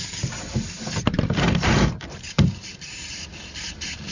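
Spray cleaner hissing steadily from a hand-held spray nozzle onto the oily sump and drain plug, cutting off sharply at the end. A few dull knocks sound in the middle.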